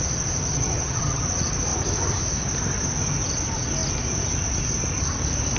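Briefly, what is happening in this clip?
A steady, high-pitched chorus of insects chirring without a break, over a soft low rumble.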